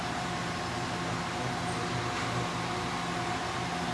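Steady mechanical room hum with a faint constant whine, unchanging throughout.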